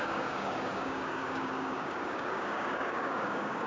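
Steady vehicle noise: a continuous hum and hiss with no distinct events.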